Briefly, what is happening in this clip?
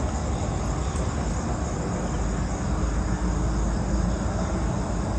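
Evening chorus of crickets and other insects.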